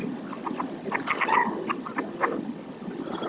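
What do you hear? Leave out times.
Wetland chorus of animal calls from the lagoon: a continuous low murmur of many calls.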